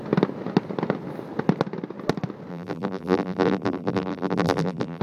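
Fireworks display: aerial shells bursting in a rapid, irregular string of bangs and crackling pops, several a second.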